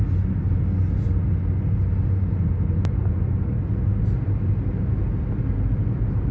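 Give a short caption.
Steady low rumble of a car driving at speed on a highway: road and wind noise heard from inside the car.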